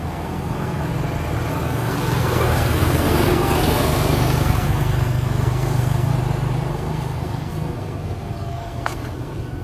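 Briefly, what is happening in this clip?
A vehicle passes unseen.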